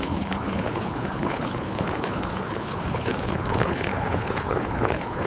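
Just-boiled water poured from a metal camping pot into a pouch of dry oats, splashing and crackling quietly onto the flakes.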